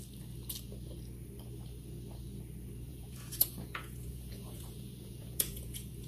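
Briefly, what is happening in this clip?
A person chewing food close to the microphone, with wet mouth smacks and clicks scattered through.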